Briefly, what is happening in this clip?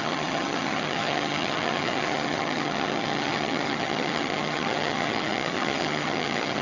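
Airbus A330-200 jet engines running at taxi power: a steady, loud rush that keeps an even level throughout, with faint steady high tones over it.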